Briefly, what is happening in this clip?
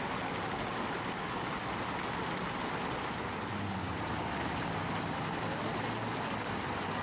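Fountain water splashing and falling in a steady rush.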